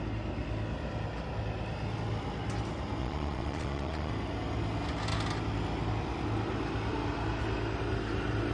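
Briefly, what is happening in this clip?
An engine running steadily, a low pulsing hum under general outdoor noise.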